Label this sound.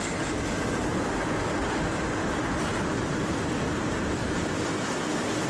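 freight train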